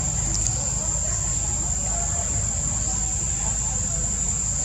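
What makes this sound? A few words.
insects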